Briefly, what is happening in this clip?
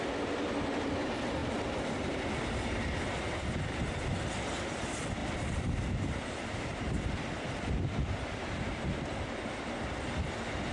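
Heavy iron-ore freight train of loaded hopper wagons passing at speed.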